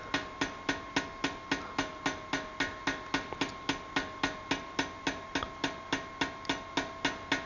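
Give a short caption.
Hammer blows on a red-hot steel scythe blank over drawing dies, drawing out the upset edge.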